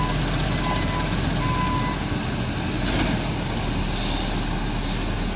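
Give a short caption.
Peterbilt 320 garbage truck's diesel engine running.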